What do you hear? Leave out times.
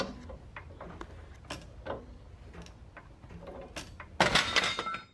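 Scattered sharp metal clicks and knocks as a new sway bar end link is pushed and worked up into the sway bar.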